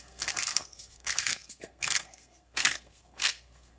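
Hand pepper mill grinding black pepper, twisted in a series of short crunching bursts, about seven of them.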